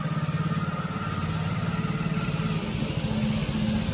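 Motorcycle engine running at low speed, a steady, rapidly pulsing drone, with a steady hiss over it.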